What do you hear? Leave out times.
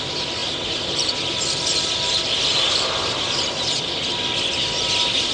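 A huge flock of birds calling all at once, a dense, steady, high-pitched chorus.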